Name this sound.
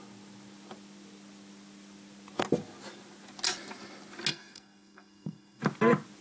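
turntable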